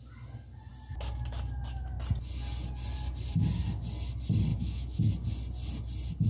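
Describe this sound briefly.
Damp cloth wiping the glass shelf and plastic walls inside a refrigerator: rubbing strokes.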